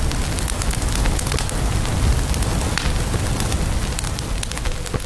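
Fire crackling, with irregular sharp pops over a low rumble.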